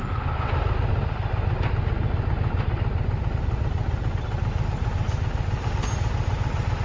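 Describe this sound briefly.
Riding on a 2020 Indian Challenger, heard from the rider's seat: the big V-twin runs at a steady low drone with wind rushing past.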